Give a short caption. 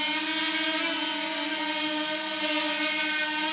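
Mudskipper 250 quadcopter's brushless motors and propellers whining steadily in a hover.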